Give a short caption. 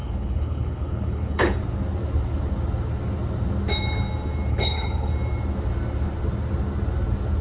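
Low, steady rumble of a Kintetsu 19200-series limited express railcar, heard inside the car by its closed doors.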